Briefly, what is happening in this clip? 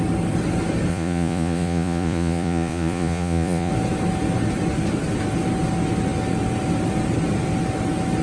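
Steady in-flight cabin noise of a Boeing 777-300ER climbing after takeoff: the even hum of its GE90 engines and rushing air, with a constant tone running through it.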